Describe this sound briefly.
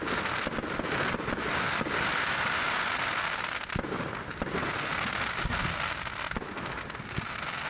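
Aerial fireworks bursting in quick succession: a near-continuous crackling and popping.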